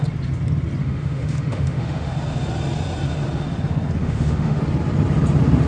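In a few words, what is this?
engine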